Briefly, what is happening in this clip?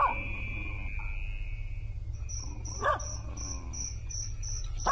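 A dog barking repeatedly: single barks and quick runs of several.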